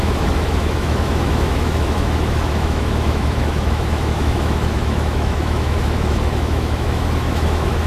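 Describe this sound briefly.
Cabin noise of a Cessna 172SP in flight: the four-cylinder Lycoming engine and propeller make a steady low drone, mixed with the rush of air over the airframe, holding level without change.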